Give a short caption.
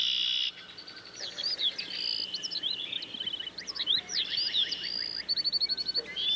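Several birds chirping and singing, with rapid trills and short whistled notes.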